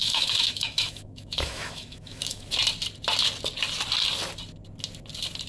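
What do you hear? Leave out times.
Dry sand-cement mix crumbled by hand and let fall into a stainless steel bowl.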